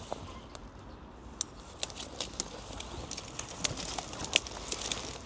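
Irregular crackling and rustling of vegetation brushing against clothing, with sharp little snaps that grow denser from about two seconds in.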